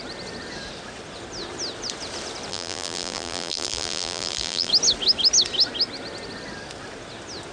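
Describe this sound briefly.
A songbird singing several short phrases of rapid, high chirps that sweep up and down, over a faint outdoor hiss.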